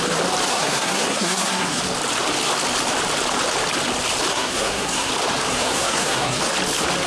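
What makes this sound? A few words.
bow wave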